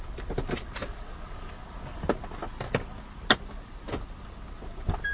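Steady low rumble of a stopped car running, heard from its cabin, with about ten irregular sharp clicks and knocks. A short high beep sounds a little over five seconds in.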